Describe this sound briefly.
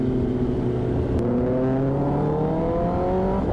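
Kawasaki ZX-10R inline-four sport bike with a loud aftermarket exhaust, heard riding at speed. The engine note climbs under throttle and drops back several times, with wind rush underneath.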